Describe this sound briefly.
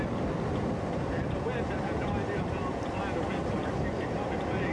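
Hurricane-force wind buffeting the microphone.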